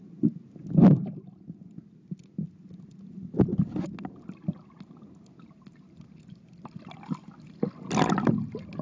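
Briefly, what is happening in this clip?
Underwater sound picked up by a phone sealed in a waterproof case: a steady muffled low rumble of moving water, broken by irregular knocks and thumps of the case being handled.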